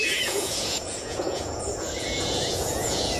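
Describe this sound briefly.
Outdoor wildlife ambience.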